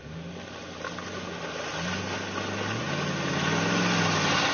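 Off-road SUV's engine revving up and down several times as it drives along a muddy track, growing louder as it approaches.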